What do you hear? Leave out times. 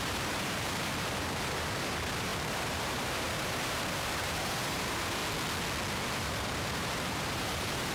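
RS-25 liquid-hydrogen rocket engine, a former space shuttle main engine, firing on a test stand: a loud, steady rushing roar that holds unbroken.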